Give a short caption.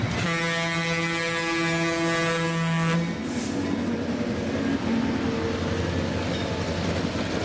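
Horn on vintage EMD diesel locomotives pulling a passenger train: two long blasts.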